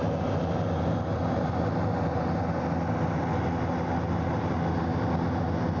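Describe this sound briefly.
Steady cabin drone of a propeller aircraft's engine and propeller in flight, a constant low hum with steady tones under it.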